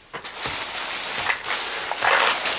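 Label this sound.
plastic bag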